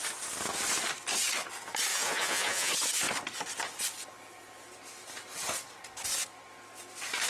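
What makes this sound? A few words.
handling noise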